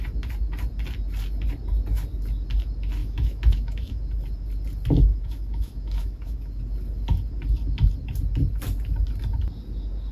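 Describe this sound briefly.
Fast, irregular light clicks of typing on a computer keyboard.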